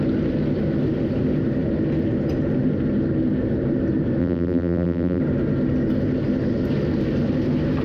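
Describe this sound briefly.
A steady, loud, low roar with a constant hum, unchanging throughout.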